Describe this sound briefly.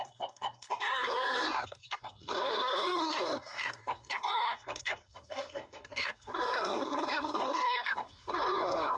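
Chickens clucking in rapid runs, with several longer, louder harsh calls from a hen sitting on eggs as she is disturbed.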